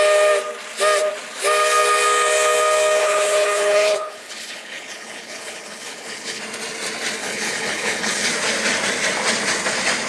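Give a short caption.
Steam whistle of Cripple Creek & Victor narrow-gauge locomotive No. 2 sounding the grade-crossing signal: two long blasts, one short and one long, each a chord of several notes.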